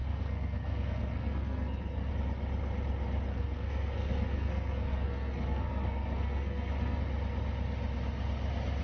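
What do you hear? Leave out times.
1956 Ford Thunderbird's Y-block V8 idling steadily.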